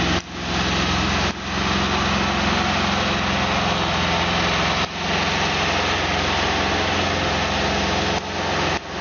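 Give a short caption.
Loaded log truck's engine running steadily and loudly under load.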